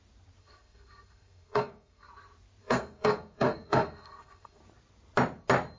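Hammer tapping dowel pins into a machined steel die body, metal striking metal with sharp ringing blows. There is a single blow about one and a half seconds in, then two runs of four quick strikes, about three a second.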